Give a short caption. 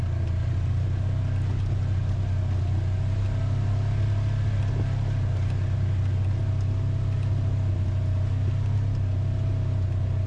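Quad (ATV) engine running steadily at trail speed.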